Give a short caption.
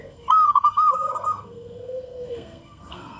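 Zebra doves (perkutut) cooing: a run of rolling, warbled phrases, one after another with short gaps.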